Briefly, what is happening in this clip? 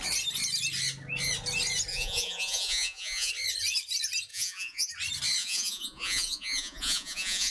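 Many caged parrots chirping and squawking at once, a dense stream of short, high calls over a low steady hum.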